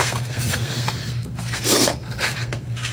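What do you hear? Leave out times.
Rustling and handling of a hardcover picture book as it is moved and its pages are shifted.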